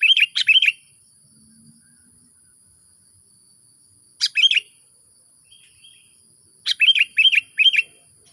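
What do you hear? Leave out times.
A decoy songbird calling lively, in three short bursts of quick, bouncing chirps.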